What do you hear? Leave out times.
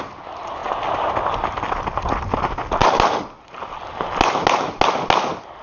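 Handgun fire on an outdoor range: rapid pistol shots, mostly in fast pairs and short strings, with brief pauses between groups as the shooter moves between positions.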